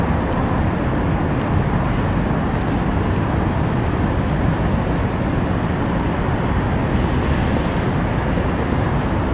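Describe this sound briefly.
Steady urban background noise: a continuous, even rumble and hiss of city sound, with no distinct events standing out.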